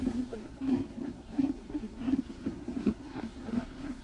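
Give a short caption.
Horses chewing hay close up.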